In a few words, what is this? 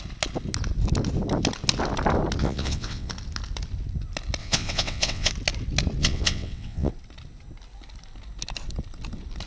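paintball marker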